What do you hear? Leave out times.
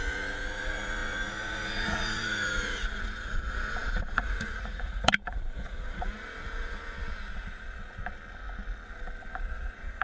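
A small engine running steadily, its pitch wavering up and down.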